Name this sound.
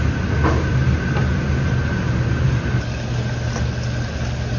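machine hum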